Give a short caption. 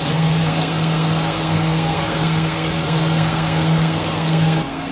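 Double jersey circular knitting machine running at speed: a steady low hum with a constant hiss of the rotating cylinder and yarn feeders.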